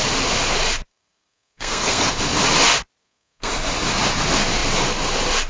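Bristle scrub brush scrubbing in three separate strokes, a bright hissing scratch each lasting one to two seconds, with dead silence between them.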